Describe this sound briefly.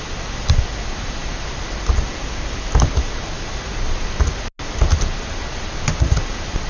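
Computer keyboard keystrokes.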